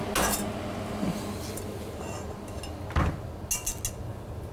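Metal kitchenware being handled: a wire whisk and a stainless steel saucepan knocking and clinking. One sharp knock near the start, then another knock and a quick run of three or four clinks a little after three seconds.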